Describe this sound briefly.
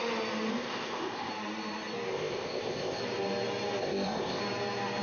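Bissell PowerForce Helix (12B1) bagless upright vacuum with its 10-amp motor running steadily, a constant motor whine with airflow rush.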